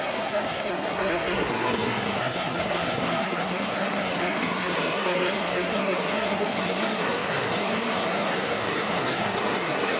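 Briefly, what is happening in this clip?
Scania R560's V8 diesel engine running steadily under way, heard from inside the truck's cab with road noise.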